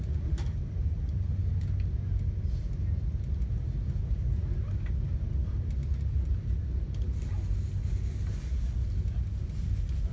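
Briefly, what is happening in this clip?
VIA Rail passenger train in motion, heard from on board: a steady low rumble of the running gear on the rails, with a few sharp clicks.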